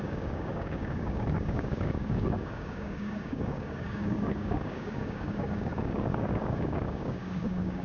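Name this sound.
outboard motor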